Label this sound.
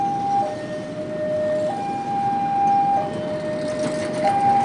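level crossing alarm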